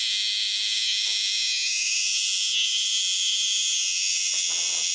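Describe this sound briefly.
Large black Bornean cicada giving a loud, alarm-like buzz. The buzz is shrill and continuous, and it starts abruptly as a hand touches the insect.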